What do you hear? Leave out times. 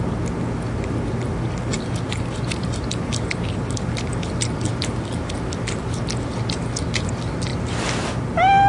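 A cat eating from a bowl: a run of quick, sharp wet clicks over a steady low hum.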